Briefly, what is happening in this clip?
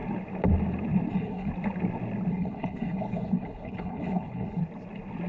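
Crew paddling a 24-foot war canoe: a steady wash of paddle strokes and water along the hull, with a few sharp knocks.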